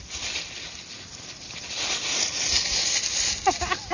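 Puppies scampering through dry fallen leaves, the leaves rustling and crackling, louder in the second half. Just before the end comes a brief vocal sound with a pitch that bends up and down.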